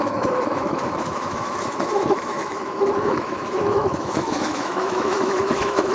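Sur-Ron X electric dirt bike under way: its motor whine wavers in pitch as the speed changes, over a steady rush of wind and tyre noise.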